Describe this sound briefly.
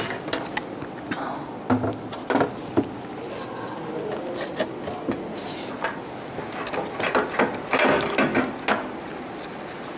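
Milwaukee cordless ratchet running at speed, a steady whine over a hiss, spinning off a headlamp mounting nut.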